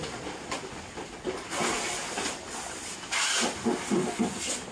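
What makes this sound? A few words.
oxygen hose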